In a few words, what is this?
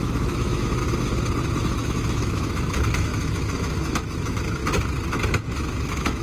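truck engine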